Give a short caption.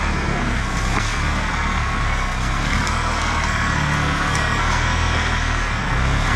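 The Oshkosh plow truck's Cummins 6BT inline-six diesel runs steadily as the truck drives slowly toward the camera. Scattered sharp cracks of wood and brush breaking under the truck are heard over the engine.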